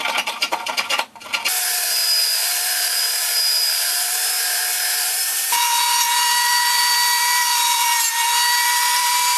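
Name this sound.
belt sander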